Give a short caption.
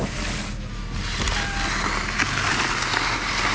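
2009 Ford F-250 pickup running while plowing snow, a steady low engine rumble with scattered knocks and clunks.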